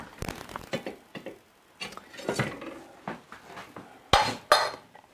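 Kitchen utensils and tools being handled and set down on a countertop: a scattering of light clinks and knocks, with two sharper clacks in quick succession about four and a half seconds in.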